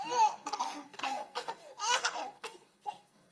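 Baby laughing in a string of short, high-pitched bursts, each rising and falling in pitch, with a higher, breathier burst near the end.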